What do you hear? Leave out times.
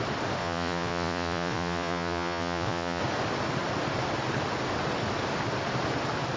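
Waterfall rushing over rock ledges: a steady, even roar of falling water.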